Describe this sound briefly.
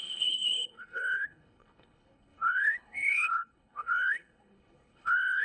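Repeated whistling.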